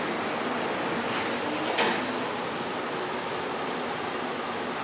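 Steady noise of vehicle engines and street traffic, with a short sharp knock about one and a half seconds in.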